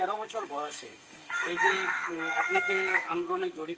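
A rooster crowing once, one long call of nearly two seconds starting about one and a half seconds in, heard over speech.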